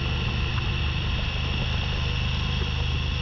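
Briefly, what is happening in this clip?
Motorcycle engine running at a steady pitch while riding on a gravel road, with constant road noise and a few scattered clicks.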